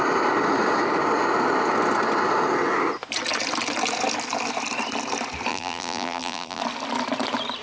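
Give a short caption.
Steady hiss of a camping stove burner under a stainless steel coffee press of bubbling coffee.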